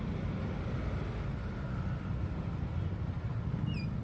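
Motorcycle engine running at low speed while creeping through slow city traffic, a steady low rumble under surrounding traffic noise. A short high chirp sounds near the end.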